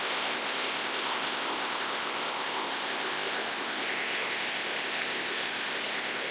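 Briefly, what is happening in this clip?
Small woodland waterfall: water falling in several strands over rock ledges into a shallow pool and running on over stones. It makes a steady, unbroken rush.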